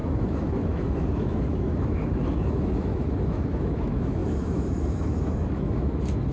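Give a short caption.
New York City Subway R62A train rumbling as it comes into the station and stands.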